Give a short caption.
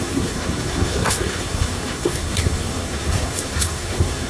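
Guinea pigs feeding at a wooden wheel feeder: faint, scattered sharp clicks and crunches over near silence.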